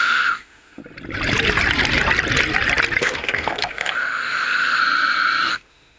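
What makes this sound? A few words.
scuba bubbles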